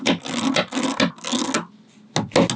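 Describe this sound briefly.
Small neodymium magnetic balls clicking and snapping together in quick runs of clicks, broken by short silences.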